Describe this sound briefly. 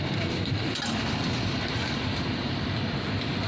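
Steady sizzle and hiss from a flat steel griddle with burger buns toasting on it, with a few light clicks of a knife and spoon against metal.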